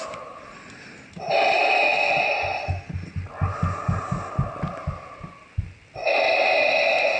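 Darth Vader's mechanical respirator breathing played on a loop from the HyTechToyz breathing-kit sound module through its speaker, very loud: a loud hissing breath, a quieter breath with a fast low rattle, then another loud hissing breath near the end.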